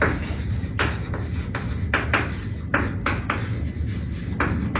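Chalk writing on a chalkboard: a run of short, irregular scratches and taps as the chalk strokes across the board.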